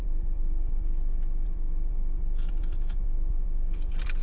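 Steady low hum of an idling car, heard inside the cabin. Crisp crunching about two and a half seconds in and again near the end, as a hazelnut-filled wafer sandwich is bitten and chewed.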